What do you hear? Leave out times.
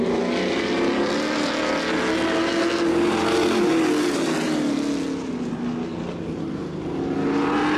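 Sportsman-class stock car engines racing on an oval, revving up and easing off lap after lap, the pitch climbing and falling over and over. Loud throughout, with two brief dips as the cars get farther away.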